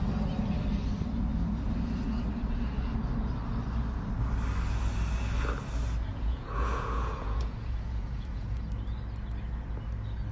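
A person taking a drag on a cigarette and blowing out the smoke: two breathy rushes a little before and after the middle, over a faint steady background hum.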